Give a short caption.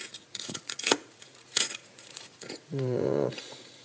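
Scattered sharp clicks and scrapes of hard metal being handled as solidified bismuth is worked at to break crystals loose.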